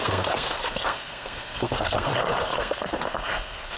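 Insects trilling steadily at a high pitch, with scattered faint rustles and clicks.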